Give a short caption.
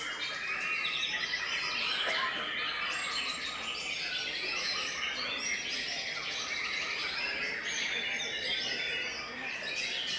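Several caged white-rumped shamas (murai batu) singing at once in a songbird contest: a dense, unbroken tangle of overlapping whistles and chatter, with bursts of very fast high trills.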